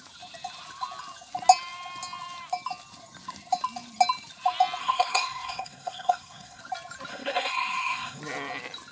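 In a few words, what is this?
sheep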